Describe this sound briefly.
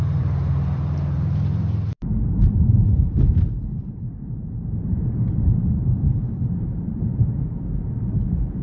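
A steady low hum from a street scene.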